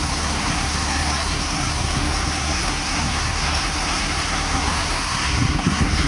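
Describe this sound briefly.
Jangeer mini combine threshing at a steady run, driven by a diesel tractor engine: a constant engine drone under the whirring hiss of the thresher's drum and fan blowing out chaff.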